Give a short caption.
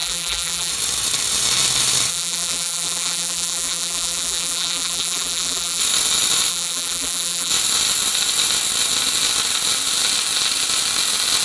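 MIG welding arc running metal-cored steel wire in spray transfer at 290 inches a minute and 23.6 volts, laying a fillet weld on a steel T-joint.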